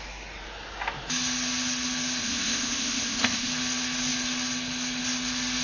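Hot air gun blowing, a steady hiss of air over a low steady hum, starting abruptly about a second in. It is heating the pins of a USB flash drive's NAND flash chip to melt the solder and lift the chip off the board.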